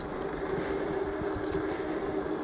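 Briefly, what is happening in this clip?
Giant Fathom mountain bike ridden along a paved cycleway: steady tyre hum and rattle of the bike over the paving.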